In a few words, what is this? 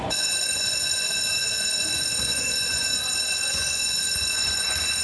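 buzzer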